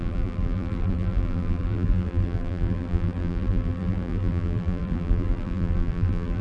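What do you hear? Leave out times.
Steady low rumbling background noise, with a few light clicks scattered through it.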